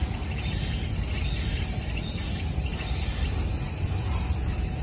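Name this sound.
insects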